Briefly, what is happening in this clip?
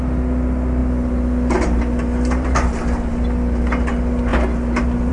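Excavator's diesel engine running at a steady, even pitch, with several sharp knocks and clacks through it as wood rounds are handled.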